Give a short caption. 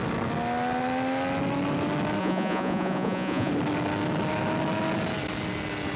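Triumph sport bike's engine heard from the rider's seat with wind noise.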